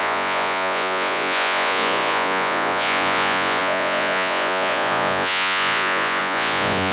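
Ice hockey rink ambience: a steady wash of noise from skates carving and scraping the ice, with faint spectator chatter.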